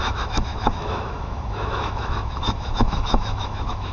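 A stick of wood drawn down against the edge of an axe blade fixed in a log, shaving off tinder strips: faint scraping with a few light ticks.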